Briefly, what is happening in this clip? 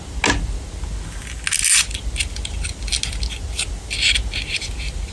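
Fingers opening a tiny paper tea box.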